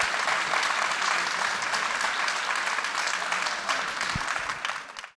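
Audience applauding at the end of a talk: many hands clapping at a steady level, which cuts off suddenly near the end.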